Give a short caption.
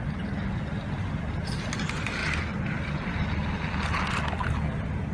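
Battery-powered Thomas the Tank Engine toy train whirring and rattling along plastic track over a steady low rumble.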